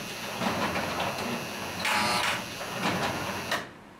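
Vintage 1960s electromechanical cigarette vending machine, newly powered up, giving two short mechanical buzzing whirrs about two seconds apart, with faint ticking between. The sound cuts off suddenly near the end.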